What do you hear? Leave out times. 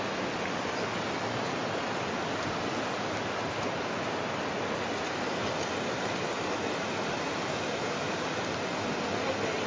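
Steady rushing of river water, an even, unbroken noise.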